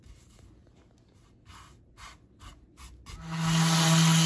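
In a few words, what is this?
hand rubbing, sander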